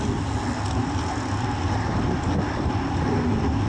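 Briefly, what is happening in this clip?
Wind rushing over a bike-mounted camera's microphone while a road bike rides in a pack at about 40 km/h, with steady road and tyre rumble and frequent small knocks from bumps in the road.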